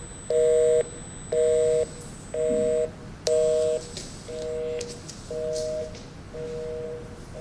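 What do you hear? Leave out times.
A telephone busy signal playing from a mobile phone.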